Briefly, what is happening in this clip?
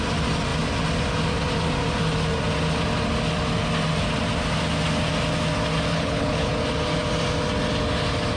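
John Deere S670 combine running under load as it cuts black beans and drives past: a loud, steady engine drone with a steady whine above it.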